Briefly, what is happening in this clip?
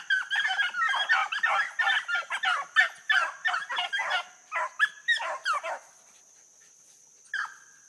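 A pack of beagles baying on a rabbit's scent, many overlapping short chop barks coming in two long bursts with a short break between.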